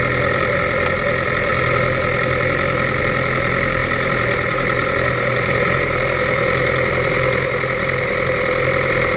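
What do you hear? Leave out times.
BMW S1000RR's inline-four engine idling steadily, heard close up from a camera mounted on the bike, with no revving.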